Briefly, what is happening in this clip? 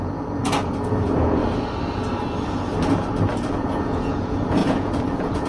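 Brussels tram running along its track, heard on board: a steady motor hum and rolling wheel noise, with a few sharp clicks from the wheels on the rails.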